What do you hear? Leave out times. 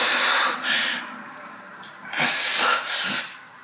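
Heavy, forceful breathing from exertion during dumbbell curls.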